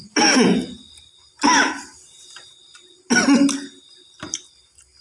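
A man with a mouthful of noodles coughing and clearing his throat in four short bursts over about four seconds.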